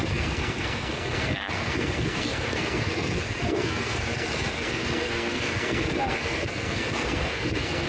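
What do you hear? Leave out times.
Wind buffeting the microphone as a low, steady rumble.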